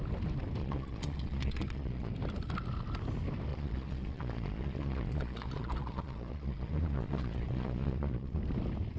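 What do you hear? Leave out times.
Wind buffeting a GoPro's microphone on a mountain bike riding downhill over a stony track, with scattered clicks and rattles from the bike and tyres over the stones.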